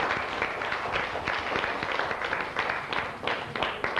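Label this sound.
audience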